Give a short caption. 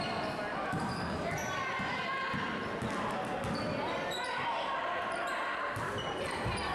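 A basketball being dribbled on a hardwood gym floor, with voices from the players and spectators echoing around the hall.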